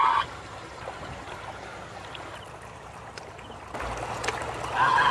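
A goose honking in short calls, once at the start and again near the end, over the steady rush of running river water.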